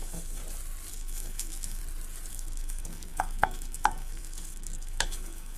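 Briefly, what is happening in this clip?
Greens and soft white cheese sizzling in a nonstick frying pan while being stirred with a wooden spatula, with a steady high hiss under small scraping clicks. A few sharper knocks of the spatula against the pan come late on.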